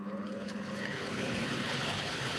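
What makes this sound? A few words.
air blower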